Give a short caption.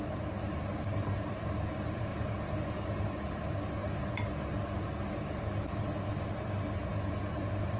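A steady electric hum from a running appliance or motor.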